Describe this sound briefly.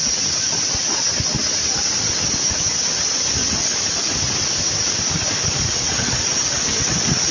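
Wood-Mizer LX250 band sawmill running with its band blade cutting lengthwise through a log: a steady, high-pitched sawing noise over the machine's running, with no break.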